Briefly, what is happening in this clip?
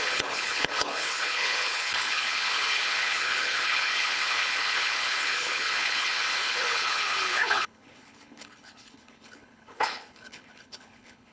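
Thickness planer running steadily.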